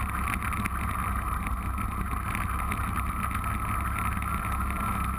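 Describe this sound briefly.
Four-wheeler (ATV) engine running steadily while the machine is ridden along a dirt trail, with no big revving.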